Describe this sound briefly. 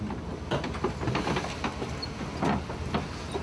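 Storm at sea heard from aboard a vessel: a steady rumble of wind and heavy seas.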